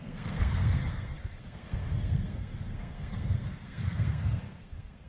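Wind buffeting the microphone in gusts, with small waves washing over a sandy shore. The wash swells about half a second in and again near the end.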